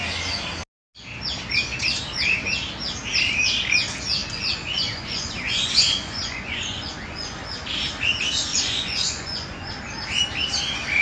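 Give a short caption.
Many small birds chirping busily, quick high calls overlapping.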